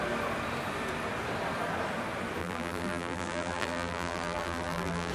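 Steady traffic noise, with faint voices talking in the background near the start and a single light click about three and a half seconds in.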